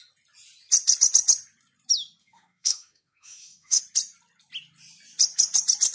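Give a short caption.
Male kolibri ninja (Van Hasselt's sunbird) singing vigorously: a high-pitched chattering run of quick sweeping notes broken by bursts of fast rattling trills, with short pauses between phrases.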